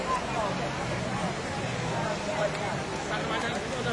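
Outdoor market hubbub: indistinct voices of stallholders and shoppers, over a steady low hum.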